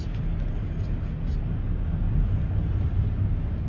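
Steady low rumble of a car moving along the road: tyre, engine and wind noise heard from inside the car.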